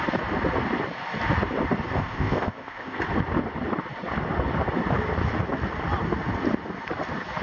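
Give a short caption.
Loud wind noise buffeting the microphone of a camera on a road bike moving at about 30 mph. It is a steady rush that wavers in gusts and dips briefly a few times.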